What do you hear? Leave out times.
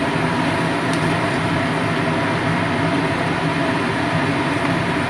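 Steady whirring hum of a fan or motor, even throughout.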